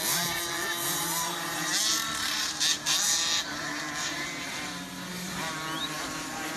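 Several small 50cc two-stroke motocross bikes racing, their engines revving up and down as they ride the dirt track. The sound is loudest for a moment about two to three and a half seconds in.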